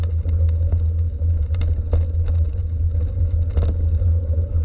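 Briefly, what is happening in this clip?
A bicycle rolling fast over a gravel towpath, heard through a handlebar-mounted camera: a steady low rumble of wind and vibration with tyre noise on the gravel.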